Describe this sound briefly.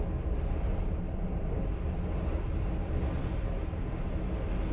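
Steady low running rumble of the JR 285 series Sunrise Seto sleeper train crossing a steel truss bridge, heard from inside the carriage.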